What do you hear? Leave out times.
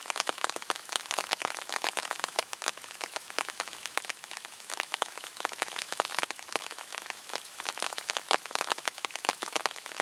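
Steady rain pattering on a fabric umbrella just overhead: a dense, irregular patter of individual drops.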